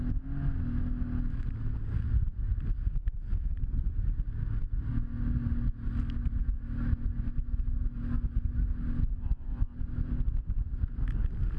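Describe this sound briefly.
Jet ski engine running under way: a steady engine note that drops away and comes back a few times over heavy low rumble. Frequent clicks and rubbing on the microphone run through it.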